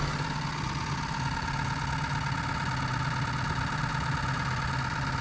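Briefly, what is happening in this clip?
Steady low machine hum with a constant higher tone above it, like an engine idling.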